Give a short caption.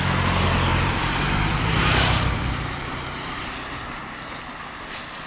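A car passing on a wet road.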